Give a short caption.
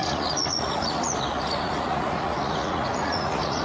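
Outdoor street ambience: a steady rushing background noise with many small birds chirping high and quick.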